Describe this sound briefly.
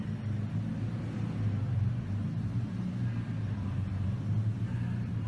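Lamborghini Diablo's V12 engine rumbling at low revs as the car creeps along, a deep steady burble that rises and falls slightly, echoing in a concrete parking garage.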